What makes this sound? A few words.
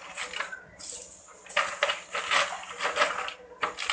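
charcoal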